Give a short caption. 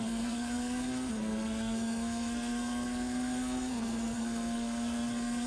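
Formula One car's V10 engine at high revs, heard from the onboard camera.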